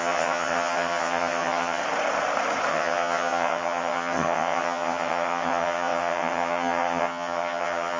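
A little water and oil boiling in a non-stick pan under a heap of fresh moringa (drumstick) leaves, a steady hiss, with a few faint soft taps as more leaves are tipped in.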